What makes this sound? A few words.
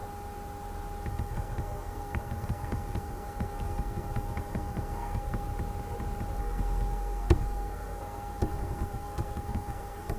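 background hum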